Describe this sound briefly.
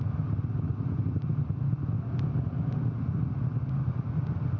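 Soyuz-2.1a rocket's engines heard from far off as a steady low rumble with a fluttering, crackly texture and a few faint scattered ticks.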